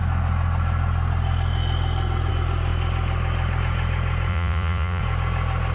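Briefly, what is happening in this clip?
A 1998 Dodge Ram 3500 pickup's engine idling steadily with a deep, even hum.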